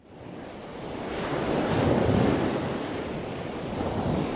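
Ocean surf: the rush of waves fades in from silence, swells over the first second and a half, then keeps surging and easing.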